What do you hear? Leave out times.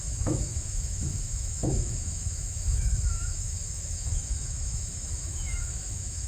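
Steady high-pitched insect chorus, with a few soft knocks and scrapes as epoxy is worked from its tub with a plastic spatula on the aluminum canoe hull.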